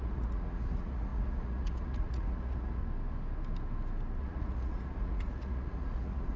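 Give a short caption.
Loud steady machinery hum and rumble of a stone-fabrication shop, with scattered sharp clicks of a computer mouse.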